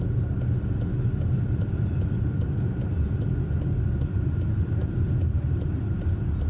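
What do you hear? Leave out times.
Steady engine and tyre rumble of a car being driven on a city street, heard from inside the cabin, with a faint steady high whine over it.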